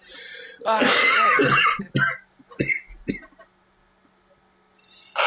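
A person laughing hard: a breathy start, then a loud burst of laughter about half a second in that trails off into a few short breaths.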